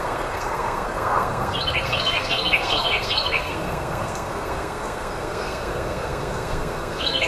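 A small bird calling: a quick run of about six short, high, repeated notes about one and a half seconds in, and two more notes near the end, over a faint outdoor background hiss.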